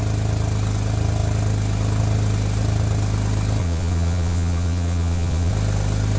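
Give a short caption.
Cold start of a 2006 BMW 330i's N52 straight-six through an Active Autoworke Signature muffler.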